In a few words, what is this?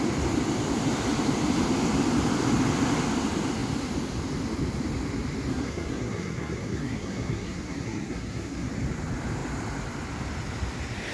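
ocean waves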